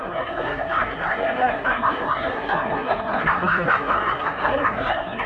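Studio audience laughing, many people chuckling at once.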